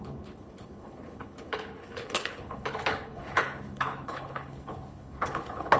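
Irregular metallic clicks and clinks of garage-door mounting hardware being handled: a bolt and nut against perforated steel angle iron. They come in a scattered run starting about one and a half seconds in.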